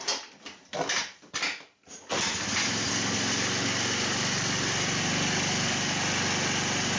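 Daymak 150cc Chinese ATV engine being kickstarted: several kicks that don't catch, then about two seconds in it fires and keeps running steadily. It runs at an idle set too high on its freshly cleaned carburetor.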